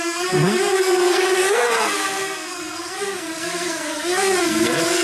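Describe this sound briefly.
Racing quadcopter's brushless motors and KingKong 5040 bullnose props whining at a steady pitch as it flies.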